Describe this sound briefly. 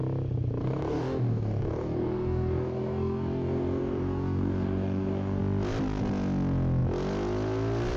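Yamaha NMAX 155 scooter's single-cylinder four-stroke engine running through an aftermarket Proliner exhaust. It idles and is revved, the exhaust note rising and falling with the throttle a few times.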